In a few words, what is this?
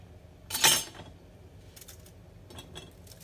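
knife chopping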